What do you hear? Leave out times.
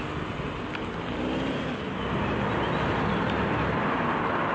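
A road vehicle approaching, its engine and tyre noise growing steadily louder.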